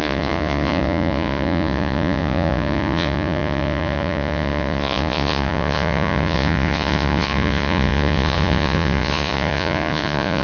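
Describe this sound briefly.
Komatsu PC45 mini excavator's diesel engine and hydraulics running steadily while it digs, with a tone that swells and drops away several times as the boom and bucket work. Sharp knocks and clanks from the bucket and linkage come now and then.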